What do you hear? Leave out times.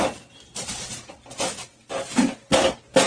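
Stainless-steel two-burner gas stove being dragged and set down: a run of metal scrapes and knocks.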